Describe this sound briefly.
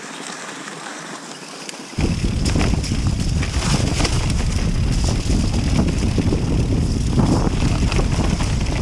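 Wind buffeting the action camera's microphone and tyres rumbling over a dirt trail as a Kona Process 153 DL mountain bike descends, with scattered clicks and rattles from the bike.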